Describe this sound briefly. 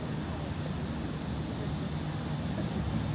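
Steady low rumbling background noise with faint distant voices.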